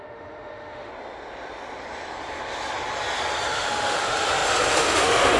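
Boeing 747 jet airliner coming in to land, its four turbofan engines growing steadily louder as it approaches. From about halfway in, a whining engine tone slides slowly down in pitch over the rushing noise.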